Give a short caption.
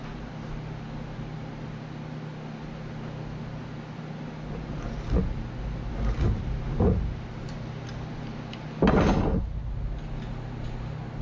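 A few light knocks and taps as a board is handled and marked with a square.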